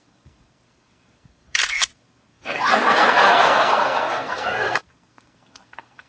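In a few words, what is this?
camera shutter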